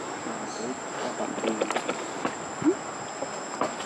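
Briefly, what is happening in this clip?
Insects in the surrounding forest keep up a steady high-pitched drone. A few sharp clicks cut across it.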